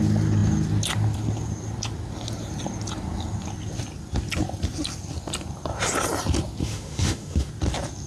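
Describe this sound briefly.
A person eating frog with rice by hand.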